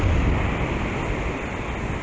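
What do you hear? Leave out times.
Surf breaking and washing up the beach in a steady rush, with wind rumbling on the microphone.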